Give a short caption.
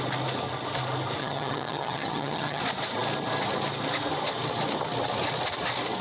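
Vehicle engine running steadily under heavy wind noise.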